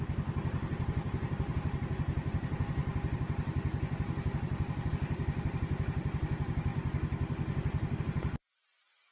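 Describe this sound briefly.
Yamaha Mio-class automatic scooter's single-cylinder four-stroke engine idling steadily at about 1,400 rpm, an even fast putter.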